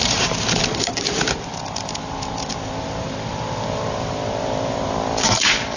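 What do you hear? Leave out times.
A shot from a Daystate Mk4 pre-charged pneumatic air rifle.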